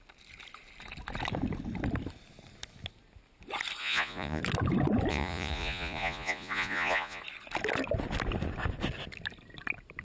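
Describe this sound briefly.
Water sloshing, splashing and bubbling against a camera in a waterproof housing, in irregular bursts with quiet gaps between them.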